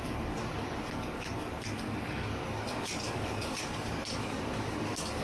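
Small hair scissors snipping the ends of straightened hair: about six faint, sharp snips at uneven intervals, starting about a second in.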